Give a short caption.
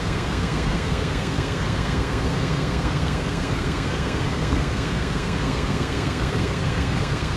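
Steady, even rush of stream water flowing through the jungle.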